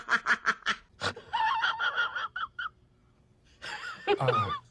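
A person laughing in quick, even bursts, about six a second, which stops about a second in. Shorter pitched voice-like sounds follow after it.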